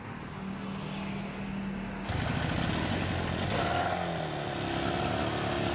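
Evinrude 12 hp two-stroke outboard motor running: steady at first, then louder and rougher from about two seconds in as the throttle is opened, and it keeps running.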